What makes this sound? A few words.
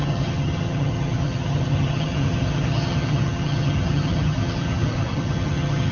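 chainsaw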